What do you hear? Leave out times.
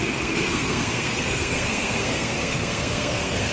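Steady rushing of a small waterfall pouring into a rocky river pool.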